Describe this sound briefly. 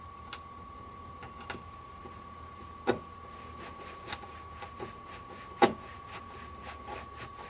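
Hand screwdriver working the screws of a metal deadbolt strike plate in a wooden door frame: irregular small clicks and scrapes of metal on metal, with a few sharper knocks.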